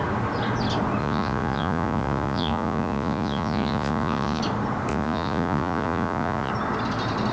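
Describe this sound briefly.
Small birds chirping outdoors.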